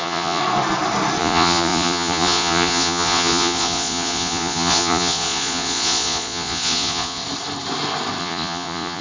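410 sprint cars' methanol-burning V8 engines at full throttle as the cars race past on the dirt oval. The roar swells as they come by close, is loudest through the middle, and eases slightly near the end.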